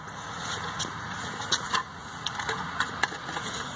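Light handling clicks and rattles of a Lancer Tactical airsoft rifle as its battery is taken out, a few sharp clicks scattered through, over steady background noise.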